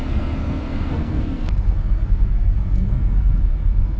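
Car driving slowly, heard from inside the cabin: a steady low rumble of road and engine that sets in abruptly about one and a half seconds in, after a short stretch of open-air ambience.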